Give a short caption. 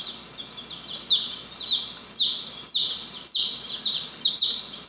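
Light Brahma chicks peeping nonstop, many short falling cheeps overlapping.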